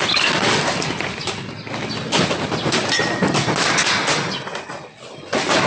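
Sea eagles flapping their wings and scuffling as they squabble over food: a run of irregular rustling beats.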